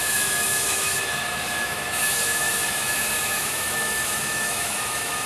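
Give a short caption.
Floor sanding machine running: a loud, steady hiss with a constant high motor whine.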